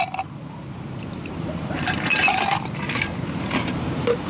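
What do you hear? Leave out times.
A stainless steel camp mug and a metal vacuum flask clinking as a drink is poured.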